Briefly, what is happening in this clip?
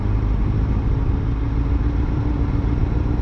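Kawasaki ZX-6R sport bike's inline-four engine running under way.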